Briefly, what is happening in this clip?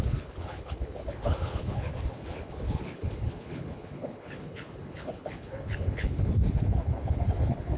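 Farmyard chickens clucking quietly, mixed with low rumbling bursts.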